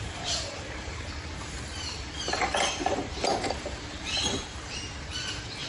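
A spark plug being threaded into a Victa two-stroke mower's alloy cylinder head, then a spanner fitted and turned on it: faint scraping, with a few light metal clinks from the tool a little past two seconds in, about three seconds in and again near five.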